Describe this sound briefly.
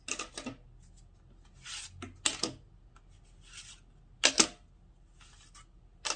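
Thin laser-cut plywood puzzle sheets handled and laid down on a table: about half a dozen short clacks and rustles of wood against wood and tabletop.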